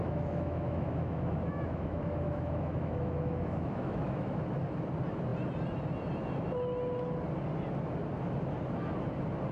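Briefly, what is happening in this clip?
Steady roar of airliner cabin noise in flight: jet engines and rushing air heard from inside the cabin.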